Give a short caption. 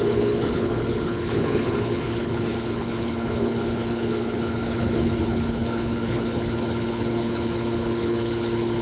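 Hydraulic power unit of a metal baler running: the electric motor and hydraulic pump give a steady hum with a few held tones.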